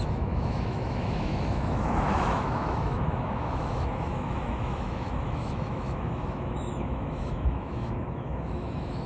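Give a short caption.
Steady low rumble of background road traffic.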